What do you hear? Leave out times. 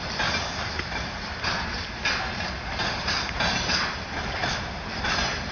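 Loaded freight train flatcars rolling past close by: wheels clacking over the rail joints in an uneven run of clicks over steady rolling noise.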